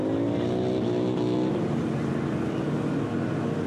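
Side-by-side UTV engine revving hard as the machine ploughs through deep mud. The pitch climbs over about the first second, dips a little near the middle, then holds steady at high revs.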